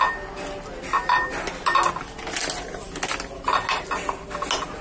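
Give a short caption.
A metal spoon stirring thin flour batter in a ceramic bowl, clinking against the bowl at irregular intervals.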